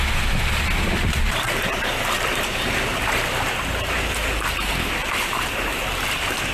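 Steady hiss of rain and floodwater, with faint scattered ticks; a low hum underneath stops about a second in.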